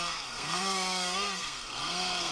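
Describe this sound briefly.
Top-handle chainsaw cutting off spruce branches, revved up and let back down in about eleven short bursts, some held at full speed through a cut.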